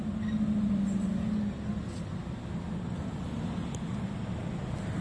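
A steady, loud low engine hum from a nearby motor vehicle running, with street traffic noise around it.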